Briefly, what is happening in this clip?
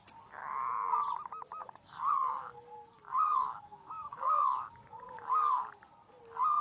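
Zebra dove cooing over and over.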